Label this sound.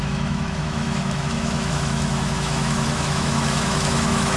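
riding mower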